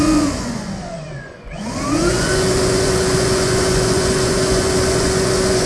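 EGO Power+ 56V 9-gallon cordless wet/dry vacuum's brushless motor winding down almost to a stop as its speed setting is changed, then spinning back up about two seconds in. It settles into a steady whine at its normal setting, a little higher in pitch than at the start.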